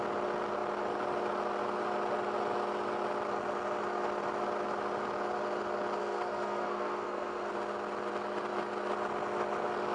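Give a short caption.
Two-stroke microlight engine running steadily in flight, a constant drone over a rushing hiss.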